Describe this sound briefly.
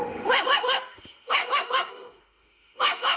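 A dog barking in quick runs of several barks each, four runs in all with short pauses between them.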